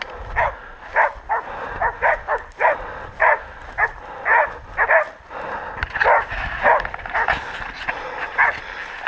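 Pig-hunting dogs barking over and over, about two barks a second with a short break about halfway through. This is bail barking: the dogs are holding a wild pig at bay.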